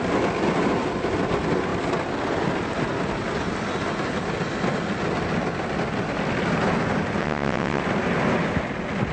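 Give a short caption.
Heavy rain falling on the metal roof of a Peugeot Partner microcamper van, heard from inside the cabin.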